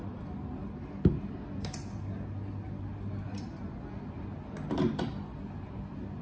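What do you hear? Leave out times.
Coffee-bar work sounds: a steady background hum with a few scattered knocks and clinks of dishes and metal.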